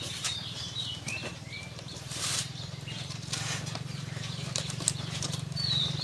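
Thin bamboo strips clicking and rustling faintly as they are worked into a woven basket base, with birds chirping in short calls in the background, near the start and again later, over a low steady hum.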